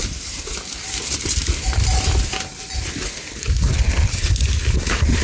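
Goats milling and jostling in a pen, with bursts of low rumbling noise about two seconds in and again from near the fourth second.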